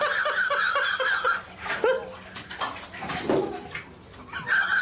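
Bathwater splashing and sloshing around a toddler in a filled bathtub, mixed with bursts of the child's high-pitched voice. The sound cuts off abruptly about five seconds in.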